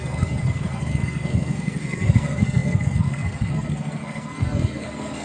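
Industrial single-needle lockstitch sewing machine running, stitching fabric at speed with a fast, even stitch rhythm. It pauses briefly about three and a half seconds in, then runs again in short spurts as the seam is guided. A faint steady high whine sits over it.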